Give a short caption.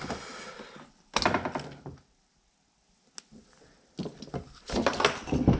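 Knocks, thunks and rustling as a spoked moped wheel and a tyre-pump hose are handled on a wooden workbench.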